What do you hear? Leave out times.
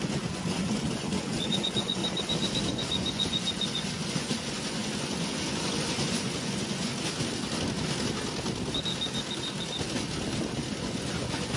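Railway motor trolley running along the track, its small engine running steadily over a dense low rumble.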